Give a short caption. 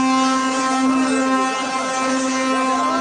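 Ox cart's wooden axle singing as the cart rolls (the carro de boi's 'canto'): a steady, droning whine with many overtones, with thinner squeals over it that rise and fall in pitch.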